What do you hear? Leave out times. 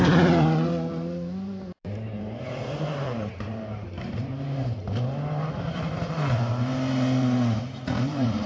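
Rally cars passing at speed, engines revving hard and dropping again and again through throttle lifts and gear changes, with tyres scrabbling on the loose surface.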